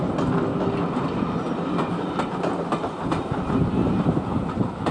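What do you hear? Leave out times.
Railway passenger coaches rolling past, their steel wheels clicking over the rail joints above a steady rumble.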